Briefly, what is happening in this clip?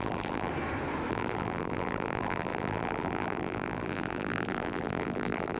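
Airbus A350-900's Rolls-Royce Trent XWB turbofan engines on a landing approach.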